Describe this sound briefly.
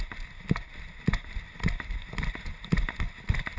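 Handling noise from a GoPro strapped to a trotting golden retriever: rapid knocks and rubbing with the dog's movement.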